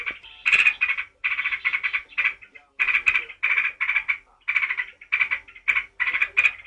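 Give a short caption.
Yellow-vented bulbul (trucuk) singing in the rapid 'ngeropel' style: quick runs of notes in short phrases, one after another with only brief gaps.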